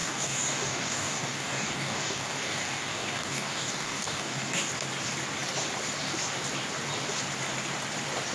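Steady rain drumming on a corrugated metal roof, with a few light clinks of spoons against plates around the middle.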